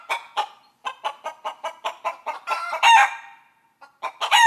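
A chicken clucking in a quick run, about five clucks a second, breaking into a loud drawn-out squawk about three seconds in and another after a short pause near the end.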